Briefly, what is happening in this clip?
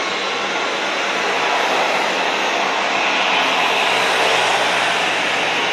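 Boeing 737 jet engines running loudly as the airliner rolls out after landing.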